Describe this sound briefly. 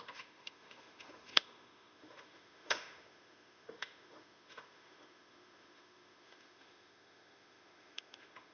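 Irregular knocks, clicks and scraping of a metal TV lift mechanism being handled against a wooden cabinet as it is positioned and bolted in, with a faint steady hum underneath.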